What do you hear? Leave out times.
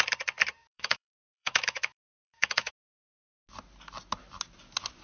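Computer keyboard typing.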